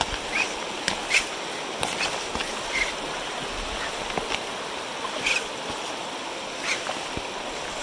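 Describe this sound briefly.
Steady rush of a shallow river running over rocks, with short high chirps and sharp clicks scattered throughout.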